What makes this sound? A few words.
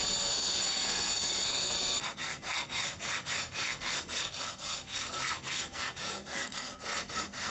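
circular saw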